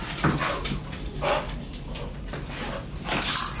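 A dog whining faintly while it plays with tennis balls, with a few light knocks on the floor.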